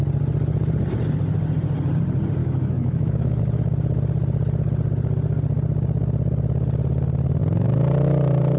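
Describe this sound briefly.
Parallel-twin motorcycle engine running under way, recorded raw without wind noise. The engine note holds fairly steady with a few small rises and falls in pitch.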